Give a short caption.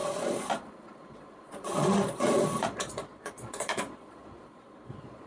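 Jack industrial sewing machine stitching blouse fabric in short runs.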